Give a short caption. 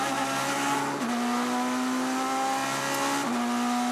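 Rally car's two-litre normally aspirated engine heard from inside the car at speed.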